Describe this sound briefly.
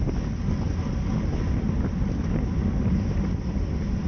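Wind buffeting a bike-mounted camera's microphone with steady road and tyre rumble from a racing bicycle moving at about 25 mph in a pack.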